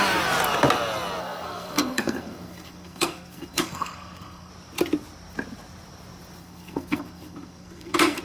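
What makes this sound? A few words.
heat gun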